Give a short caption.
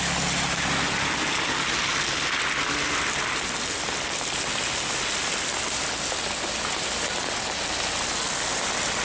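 BMW cars driving past one after another on a soaked road, their tyres hissing through the water, with an engine note that rises and falls as each car goes by.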